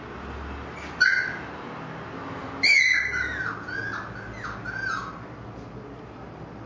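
Siberian husky puppies yelping during play-fighting: a short high yip about one and a half seconds in, then a louder cry that falls in pitch and breaks into a run of short yelps, dying away about five and a half seconds in.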